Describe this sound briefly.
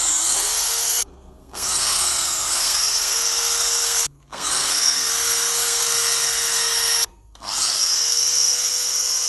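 Cordless drill running in a series of trigger bursts while drilling mounting holes in a motorcycle's rear rack.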